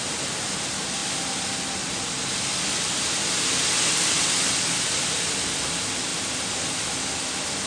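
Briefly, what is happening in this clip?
Wind blowing across open ground.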